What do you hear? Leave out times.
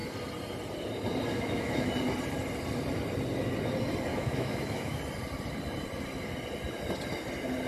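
Bowmans Rail freight train's wagons rolling past at speed: a steady rumble of steel wheels on the rails, with a few sharp clacks spread through it.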